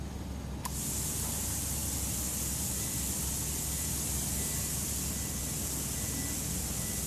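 Pressure washer jet hissing as the lance blasts water down onto brick paving. The hiss starts about a second in and drops back near the end, over a steady low hum.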